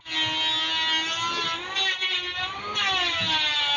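A small motor running at high speed, starting suddenly and holding a steady whine whose pitch dips and then swings back up near the middle.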